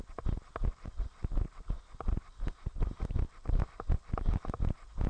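A runner's footfalls on a dirt path, about three thudding strides a second at a steady running pace, heard through a camera carried on the runner's body.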